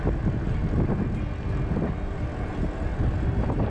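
Steady wind rush and road rumble from a bicycle rolling along an asphalt road, heavy in the low end.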